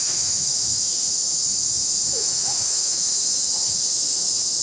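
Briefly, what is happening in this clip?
Forest insect chorus.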